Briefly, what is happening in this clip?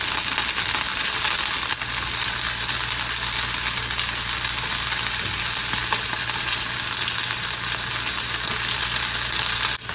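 Pieces of white spring onion (negi) frying in sesame oil in a frying pan over low heat: a steady sizzling hiss with small crackles.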